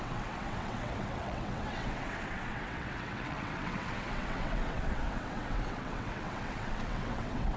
Downtown, Baltimore, MD, USA - City Unrest
Field recording taken outside of the Clarence M. Mitchell Jr. Courthouse which is often subject to protest and news coverage. In the evening around 6pm, an older woman dressed in church attire demands justice at the street corner of E Lexington st and St Paul, She is soon accompanied by other who quietly chant behind her.